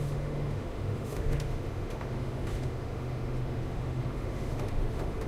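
GMC Sierra pickup truck's engine running steadily at low, even revs, with a few faint ticks.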